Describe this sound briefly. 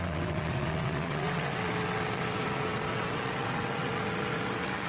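Nissan dump truck's diesel engine idling.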